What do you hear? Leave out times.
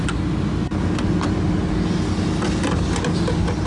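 Steady low rumble of vehicle engines and traffic at a gas station, broken by several sharp clicks and knocks from handling a fuel pump nozzle and a plastic gas can.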